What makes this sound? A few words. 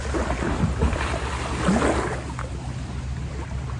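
lake water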